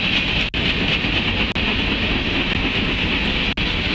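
Freight train cars rolling steadily past on the track, a continuous rumbling rush of wheels on rail, with a few very brief cut-outs in the sound.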